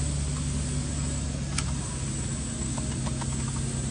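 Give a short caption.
A steady low engine hum, like a motor vehicle idling.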